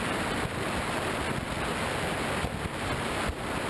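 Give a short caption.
Wind buffeting the microphone of a camera on a high-performance powerboat running at speed, mixed with the rush of water and spray along the hull: a loud, steady rush.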